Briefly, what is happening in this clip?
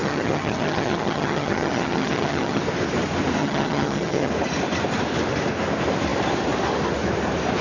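Freight cars of a Norfolk Southern train, mostly covered hoppers, rolling past close by: a loud, steady clatter of steel wheels clacking over rail joints.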